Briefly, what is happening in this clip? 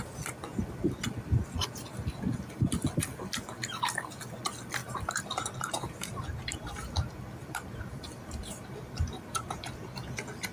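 Golden snub-nosed monkey eating peeled citrus fruit close to the microphone: a string of wet mouth clicks and chewing ticks.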